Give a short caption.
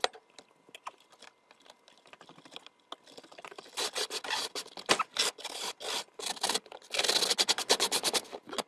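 A small hand brush sweeping spilled chick feed, shavings and droppings across a brooder's floor mat.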